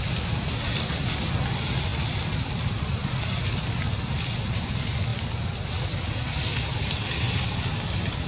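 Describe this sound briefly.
Outdoor forest ambience: a steady high-pitched insect chorus over a low rumbling noise.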